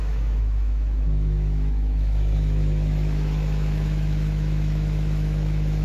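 A wall of four Genius Audio G9 subwoofers in a VW Golf playing a steady 51 Hz test tone at full power, an SPL burp for a decibel reading. The deep tone starts suddenly and holds steady, and a buzzing edge of overtones comes in about a second in.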